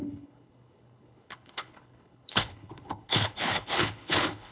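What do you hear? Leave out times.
Cordless power driver spinning bolts into the aluminium case of a Can-Am Smart-Lock front differential to hold the case halves together.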